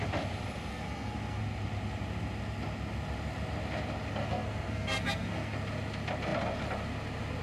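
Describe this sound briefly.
Heavy diesel engines of a dump truck and a SHANTUI bulldozer running at a steady rumble.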